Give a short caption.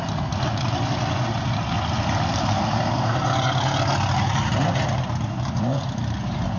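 Vintage race car engines running loud and rough at low speed.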